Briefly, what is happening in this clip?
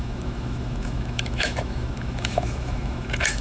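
Petri Pro 7 mechanical film camera being worked by hand.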